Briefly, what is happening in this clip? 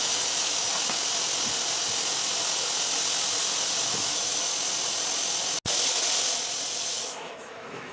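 Steady high hiss of a rotary hot-water carpet-extraction tool working a rug, its vacuum pulling air and water up through the hose.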